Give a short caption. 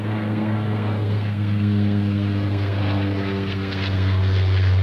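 Boeing 777-300ER's GE90 turbofan engines running at taxi power: a steady low drone with a few fainter higher tones, growing gradually louder.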